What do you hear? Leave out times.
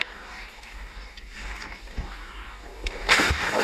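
Seawater splashing and rushing over a waterproof-housed GoPro on a surfboard as it goes through breaking surf and whitewater, with a steady low rumble and several louder, irregular splashes.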